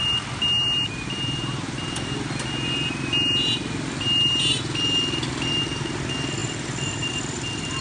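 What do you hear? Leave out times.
Busy street traffic, with motorcycles and cars driving past and their engines running.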